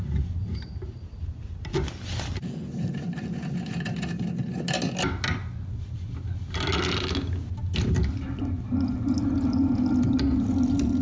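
Hands working a toilet's water supply line loose from the tank: scattered clicks and scrapes of the plastic coupling nut turning on the fill-valve shank, with water noise as leftover tank water starts to come out, and one sharp knock near the end.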